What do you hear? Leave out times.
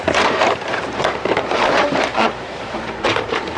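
A cardboard toy box being torn open and handled by hand: a quick run of short rips, rustles and knocks.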